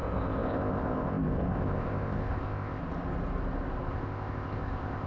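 A car's engine and road noise heard from inside the cabin, steady in slow traffic, with a short thump about one and a half seconds in.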